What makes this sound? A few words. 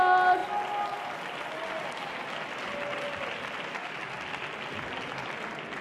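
applause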